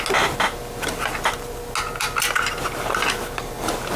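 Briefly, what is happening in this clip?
Irregular light clicks and clacks of small plastic and metal parts being handled on a workbench: a partly assembled plastic robot kit with its battery holder and a screwdriver.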